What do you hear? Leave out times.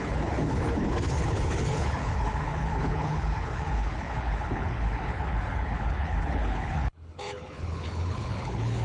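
Heavy emergency-vehicle traffic on the street.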